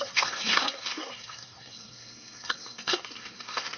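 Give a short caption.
Hands and feet splashing and sloshing in shallow muddy stream water in irregular bursts, from groping along the bottom for fish. Underneath is a steady high-pitched insect drone and short rapid chirping trills.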